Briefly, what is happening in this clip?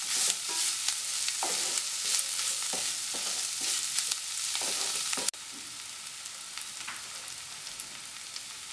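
Onion, tomato and capsicum masala sizzling in oil in a non-stick kadai, with a wooden spatula stirring and scraping against the pan in irregular knocks.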